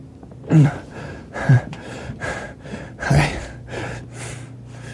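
A man breathing in short, sharp gasps, about two a second, with a few voiced grunts, in pain as the screws of a halo brace are turned out of his skull without anesthetic.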